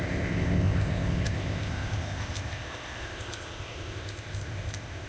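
A vehicle engine running nearby, a steady low rumble that slowly fades away, with a few light clicks.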